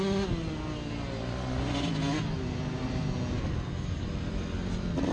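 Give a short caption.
Suzuki RM125 two-stroke single-cylinder motocross engine heard from on the bike, revving up and dropping off again and again as the rider accelerates and shuts off around the track.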